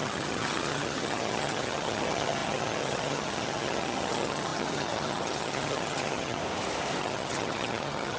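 Steady rushing of a fast-flowing river's current, an even wash of water noise with no breaks.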